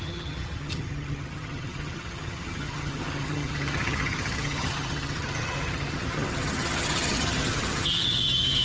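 Steady city road traffic with engines rumbling past, and a brief high-pitched tone about a second long near the end.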